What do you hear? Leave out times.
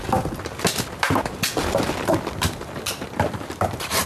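Wet dead branches being snapped by hand and the broken sticks tossed onto a pile: many sharp cracks, snaps and wooden thunks, over a steady hiss of rain.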